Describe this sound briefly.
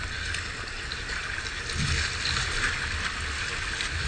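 Fast river water rushing and splashing around a kayak running a rapid.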